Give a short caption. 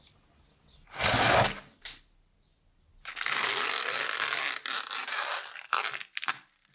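Plastic film lid being peeled off a cardboard ready-meal tray.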